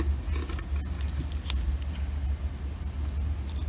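A few faint, light clicks and taps from a CD player's front-panel circuit board being handled and turned over by hand, over a steady low hum.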